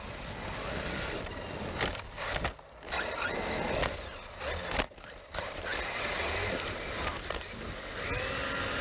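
Arrma Fireteam 1/7 RC truck running hard over loose dirt, heard from its onboard camera: its brushless motor whines and the chassis and tyres rattle on the rough ground. The level dips briefly twice, and the motor whine rises and falls near the end.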